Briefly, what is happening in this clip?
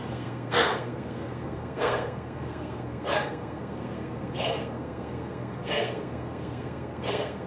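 A man breathing hard after a set of push-ups.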